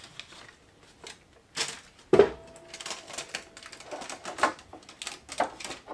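Aluminium foil tape being pulled off its roll and pressed around the lid of a tin can: an irregular run of crackles and small rips, with one louder crackle and knock about two seconds in.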